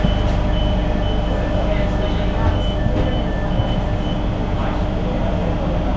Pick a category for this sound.
Soundscapes > Urban